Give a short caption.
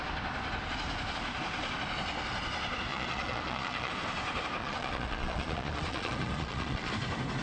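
Three-cylinder LNER A3 Pacific steam locomotive 'Flying Scotsman' working hard up a steep gradient at the head of a passenger train.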